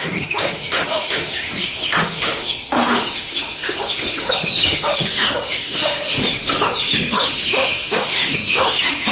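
Chickens clucking, with small chicks peeping in quick, high calls, and one sharp knock about two and a half seconds in.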